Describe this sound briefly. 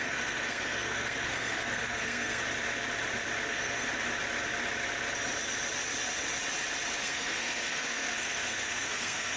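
Band sawmill running, a steady mechanical noise with faint steady tones.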